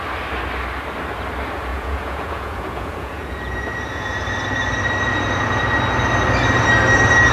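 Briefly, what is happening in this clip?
Okuizumo Orochi trolley train, hauled by a DE10 diesel locomotive, approaching along the track and growing steadily louder.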